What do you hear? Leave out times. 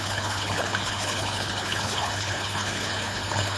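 Water running steadily down a small stepped stone waterfall into a garden koi pond, a constant splashing trickle with a steady low hum underneath.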